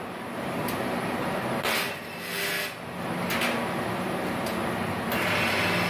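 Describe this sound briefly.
Single-sided spot-welding gun of a thyristor spot welder firing against thin steel sheet.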